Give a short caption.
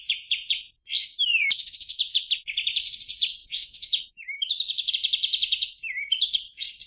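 Recorded bird-lure call of the kapas tembak, an Indonesian songbird, in its agitated form.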